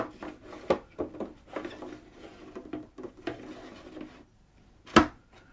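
Plastic canister filter parts being handled: the foam pad's plastic holder slid down into the filter body, scraping and rubbing, with a few light clicks and one sharp knock about four and a half seconds in.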